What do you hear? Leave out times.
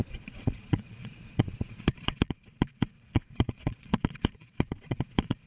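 Mountain bike ridden fast over rough ground, heard from a handlebar-mounted camera: a constant, irregular rattling and knocking of the bike and camera mount over bumps, over a low rumble of tyres and wind.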